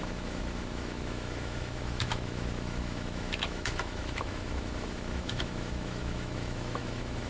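Computer keyboard keys tapped as a number answer is typed in and entered: a handful of short clicks in small groups of two or three, over a steady low hum.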